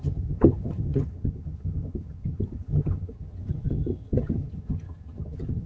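Small waves slapping against the hull of a bass boat: an uneven low rumble of irregular soft thumps, with one sharper knock about three seconds in.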